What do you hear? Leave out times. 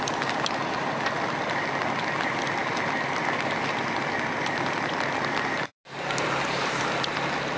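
Steady noise of a working structure fire and the fire apparatus around it: a constant rumble and hiss with scattered sharp crackles.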